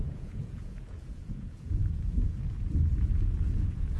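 Wind buffeting the microphone: an uneven low rumble that grows louder about halfway through.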